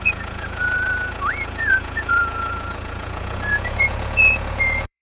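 A steady low motor hum with a run of short, high whistled chirps and glides over it. Both cut off suddenly near the end.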